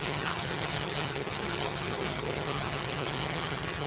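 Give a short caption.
Grain hopper wagons of a freight train rolling past at close range: a loud, steady rumble of steel wheels on rail that does not let up.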